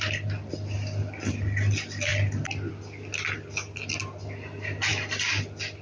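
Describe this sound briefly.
A cat chewing dry treats, crunching in irregular bursts of quick crackly clicks, over a low steady hum.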